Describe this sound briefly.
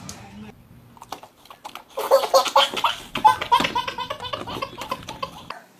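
Laughter in two runs.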